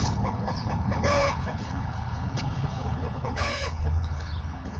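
Free-ranging chickens clucking, with two short, loud squawks about a second and a half and three and a half seconds in.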